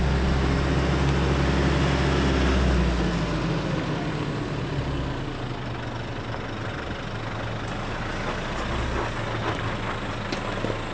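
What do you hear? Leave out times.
A 4WD vehicle's engine running as it drives slowly down a steep dirt track, its note rising and falling.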